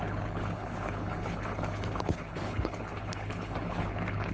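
Thin, watery bitter gourd curry boiling in a metal pot, a steady bubbling, with a couple of sharp clicks near the middle.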